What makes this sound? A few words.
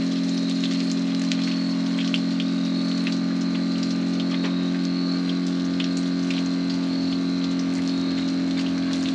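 water pump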